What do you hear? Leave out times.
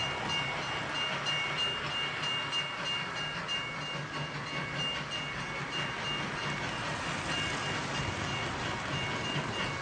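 O gauge model trains running on three-rail track: wheels rattle and click steadily over the rails, with a high thin whine that comes and goes.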